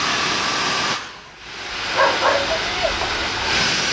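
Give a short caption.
Steam locomotive hissing loudly as steam blows out around its cylinders and wheels from the open cylinder drain cocks.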